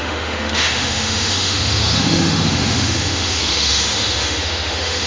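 An engine or motor running steadily with a low, rapidly pulsing drone, growing louder about halfway through and then easing off.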